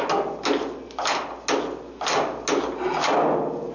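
Volkswagen Beetle door handle and latch being worked over and over: a series of sharp metallic clicks and clacks, about two a second, some with a short ringing tail. The latch is working properly with the handle refitted.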